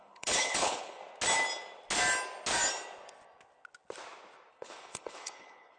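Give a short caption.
Semi-automatic pistol fired rapidly at steel plates.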